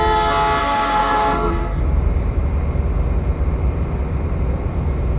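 Diesel freight locomotive's air horn sounding one steady blast of several tones, about two seconds long, as the train approaches. A steady low rumble runs underneath.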